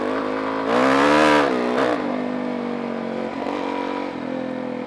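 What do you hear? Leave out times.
Suzuki DR-Z400 supermoto's single-cylinder four-stroke engine under way.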